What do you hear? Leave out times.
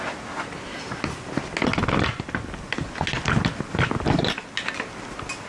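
Camera handling noise.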